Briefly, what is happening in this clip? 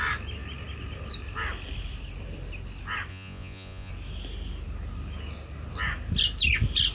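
Birds chirping.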